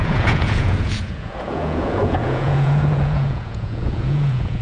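Small hatchback's petrol engine revving hard under load as the car climbs a steep dirt bank off-road. The revs surge twice in the second half.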